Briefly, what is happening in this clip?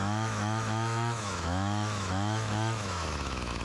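Remington RM2580 25cc two-stroke string trimmer engine running. It idles.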